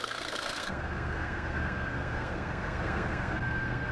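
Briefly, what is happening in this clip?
Steady machine hum with a thin, steady high whine over it.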